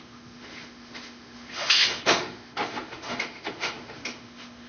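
Clicks, knocks and short scrapes of small metal hand tools being picked up and handled, over a steady low shop hum. The loudest scrapes come about two seconds in, followed by a run of lighter clicks.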